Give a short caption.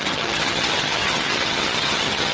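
Steady rain-like hiss with scattered light ticks and a faint high band running through it.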